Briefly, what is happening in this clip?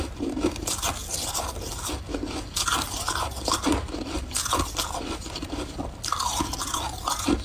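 A person biting and chewing blocks of shaved ice: a continuous run of crisp crunches.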